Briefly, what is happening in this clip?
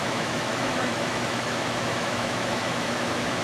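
Lit glassworking bench torch burning with a steady rushing hiss, over a low steady hum.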